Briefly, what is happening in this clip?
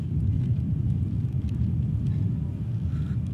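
Steady low outdoor rumble.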